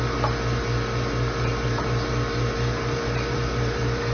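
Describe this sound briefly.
Steady electrical machine hum.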